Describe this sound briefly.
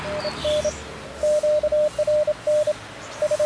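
Morse code (CW) from an Elecraft KX3 transceiver.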